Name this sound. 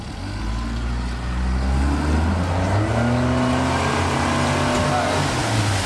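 motorboat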